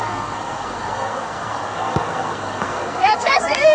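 A single sharp thud of a soccer ball struck for a free kick, a little over two seconds in, over steady open-field background noise. Players' shouts rise near the end.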